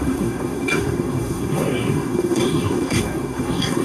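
Chopsticks and a plastic fork clinking against bowls: a few sharp, separate clinks spread out, then a soft knock near the end.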